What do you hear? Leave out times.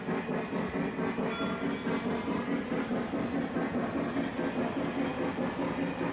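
Lionel 700E Hudson O-gauge model freight train rolling past, its wheels clattering in a steady rhythm.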